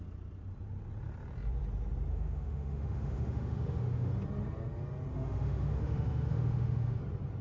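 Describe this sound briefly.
Kenworth T680 semi-truck's diesel engine pulling and picking up speed, heard from inside the cab.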